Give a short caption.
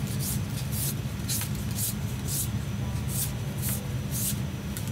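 Trading cards sliding against each other as a stack is thumbed through card by card.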